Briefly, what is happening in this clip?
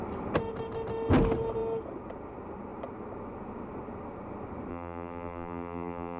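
Inside a car with a steady cabin hum.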